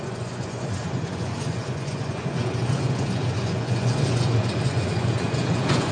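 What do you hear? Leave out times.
Class 1500 "Ventotto" tram approaching and passing close by, its running noise on the rails building to a peak and fading away, with clicks from the wheels over the track.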